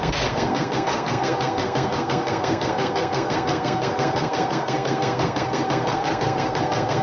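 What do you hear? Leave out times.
CNY E960 embroidery machine stitching a design in its hoop: a rapid, steady needle clatter over a motor whine whose pitch shifts slightly a few times.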